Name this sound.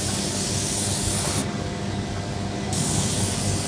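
blasting gun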